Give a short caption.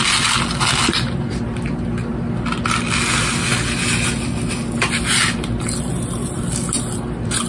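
A strawberry Pop Rocks packet being torn open.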